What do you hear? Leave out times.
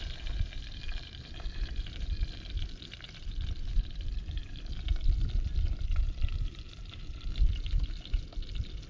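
Hot oil sizzling as food fries in a pan, with a few clicks of stirring.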